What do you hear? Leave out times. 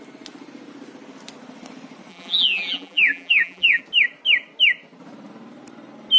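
Caged sirtu songbird singing.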